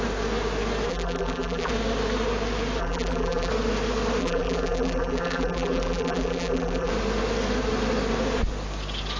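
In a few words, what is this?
honeybee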